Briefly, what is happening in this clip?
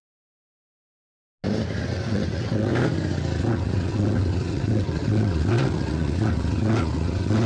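Scania 164 580's V8 diesel running, heard close to its tailpipe.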